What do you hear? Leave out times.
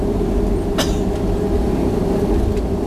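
Cabin noise of a Boeing 737-500 taxiing: a steady rumble and hum from its CFM56 engines.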